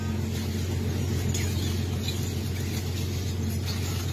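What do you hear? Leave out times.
Steady low drone of a squid-jigging boat's machinery running, strongest in a deep hum. Faint short squeaks come through now and then.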